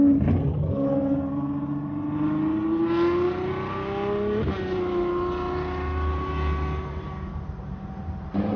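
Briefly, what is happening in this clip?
Supercar engines at high revs, one car after another accelerating and passing, the pitch rising and falling with each.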